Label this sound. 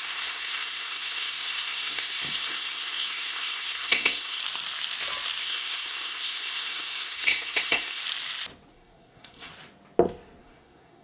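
frying pan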